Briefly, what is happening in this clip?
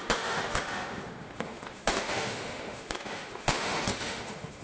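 Fireworks going off.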